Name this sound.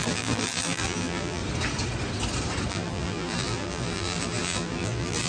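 canopy frame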